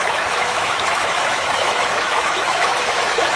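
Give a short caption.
Steady rushing and splashing of river water churned by swimmers' strokes.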